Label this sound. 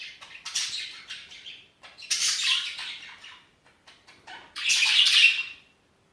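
budgerigar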